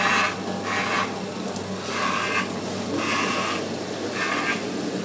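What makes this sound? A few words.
hair clippers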